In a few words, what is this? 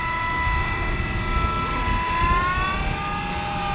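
jet turbine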